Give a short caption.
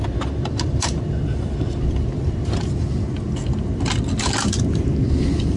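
Light plastic clicks and knocks as a hand handles a Hot Wheels Color Shifters toy car wash and a wet die-cast toy car.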